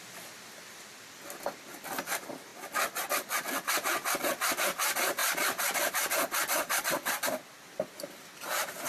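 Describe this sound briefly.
Hand saw cutting through a frozen butcher's bone in quick, even back-and-forth strokes, in three bouts separated by short pauses.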